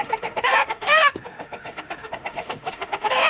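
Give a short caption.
Caged roosters and hens clucking and crowing.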